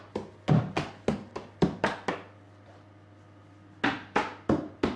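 Hands tapping books laid flat on a worktop, one book after another in a memory-game sequence: a quick run of about nine taps, a pause of over a second, then a second run of about six taps.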